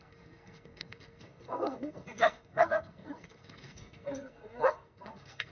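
A dog barking in short yelps a few times, starting about one and a half seconds in, over a faint steady hum.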